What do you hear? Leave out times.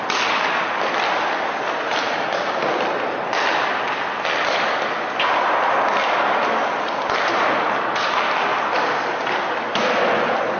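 Ice hockey warm-up on the rink.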